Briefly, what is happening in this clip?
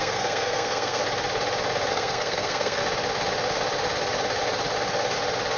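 A steady, unbroken machine-like drone with a fast, even flutter, unchanging in level and pitch throughout.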